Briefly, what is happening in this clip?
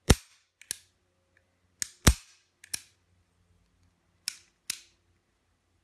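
Beretta 92FS 9mm pistol being handled, its metal parts giving about ten sharp clacks and clicks, some in quick pairs.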